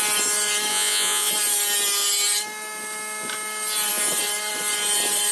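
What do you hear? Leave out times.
Power saws cutting wood.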